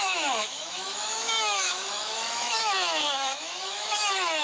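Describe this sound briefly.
Electric hand planer shaving the horn of an overgrown draft horse hoof.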